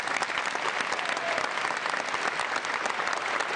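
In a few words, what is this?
applause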